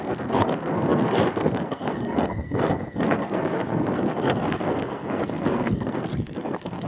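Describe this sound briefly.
Wind buffeting the microphone of a camera carried high on a kite, in gusts that swell and ease, with rapid, uneven knocking and rattling throughout.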